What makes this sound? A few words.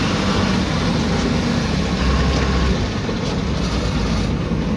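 truck engine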